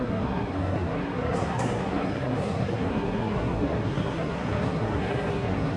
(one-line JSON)
{"title": "Calle 67 No. 53 - 108 Bloque 9, oficina 243, Medellín, Aranjuez, Medellín, Antioquia, Colombia - Tarde Ocupada", "date": "2022-02-15 11:00:00", "description": "Una tarde que empieza tranquila en el boque 9 de la Universidad de Antioquia, pero que lentamente mientras las clases inician se puede escuchar un poco mas de la vida universitaria desarrollarse", "latitude": "6.27", "longitude": "-75.57", "altitude": "1468", "timezone": "America/Bogota"}